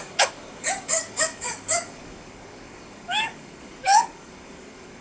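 Indian Ringneck parrot calling: a quick run of short, sharp, high calls, about four a second, then two separate rising calls a little later.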